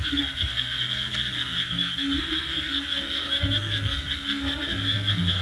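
Frogs calling in a night chorus: scattered low held croaks come and go over a steady high-pitched trill.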